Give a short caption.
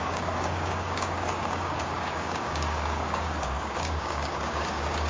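Model train running on its track: a steady motor hum and running noise with many irregular light clicks from the wheels on the rails.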